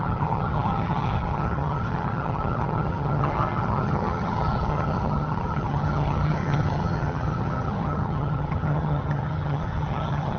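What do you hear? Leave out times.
Road traffic passing, with a siren warbling rapidly and steadily over it.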